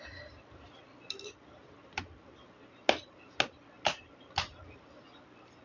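Sharp clicks and taps on the hard plastic top of a lead-acid battery as it is wiped down and handled. There are two light ones, then four louder ones about half a second apart.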